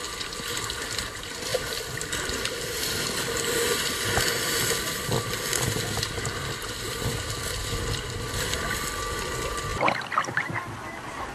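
Steady underwater hiss and faint crackling picked up by a camera held below the sea surface. About nine and a half seconds in, the camera breaks the surface with a short splash of water.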